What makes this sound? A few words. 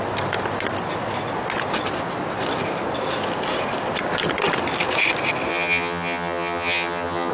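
ambient noise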